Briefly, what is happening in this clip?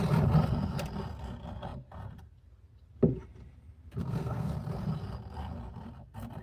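Cattaraugus 225 Quartermaster knife blade being stroked across a coarse sharpening stone lubricated with WD-40, set at a 20-degree angle guide: five bouts of rasping strokes with a sharp click in some of the pauses between them.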